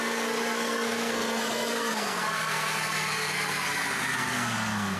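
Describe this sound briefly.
A dog barks several times.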